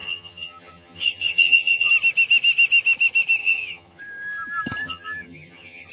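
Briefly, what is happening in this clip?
High whistling, with no pitch low enough for a donkey bray.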